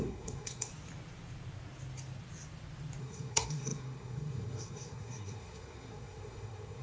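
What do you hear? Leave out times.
Scissors clicking and snipping at a strip of cardstock, a few sharp clicks.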